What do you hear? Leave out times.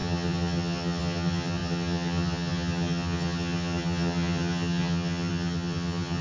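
Steady low rumble of distant vehicle traffic.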